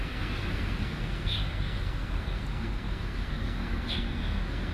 空軍十五村, Hsinchu City - Clap and birds sound
in the park, Birds sound, Clap sound, Formerly from the Chinese army moved to Taiwans residence, Binaural recordings, Sony PCM D100+ Soundman OKM II